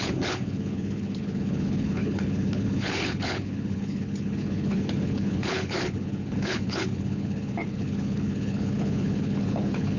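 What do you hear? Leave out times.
Angle grinder running steadily while it grinds the valve seats of a four-cylinder aluminium cylinder head.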